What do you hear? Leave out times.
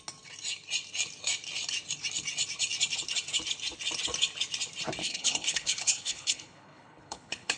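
Metal spoon clinking and tapping against a jar and a glass mixing bowl, a few of the taps ringing.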